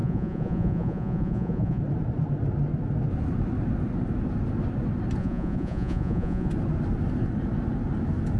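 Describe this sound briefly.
Steady cabin drone of a Boeing 767-300ER in cruise: a deep rumble of engines and airflow heard from inside the economy cabin.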